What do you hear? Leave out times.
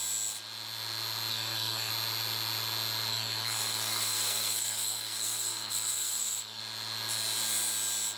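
An electric drill running in short stop-start bursts, drilling into a steel bar held in a vise.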